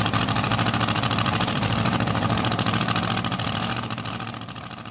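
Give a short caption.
Supercharged engines of super modified two-wheel-drive pulling trucks running hard.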